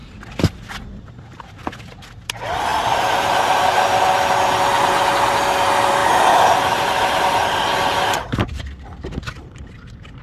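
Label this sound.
hot-air blower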